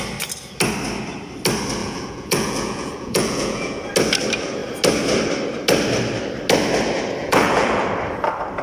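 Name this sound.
hammering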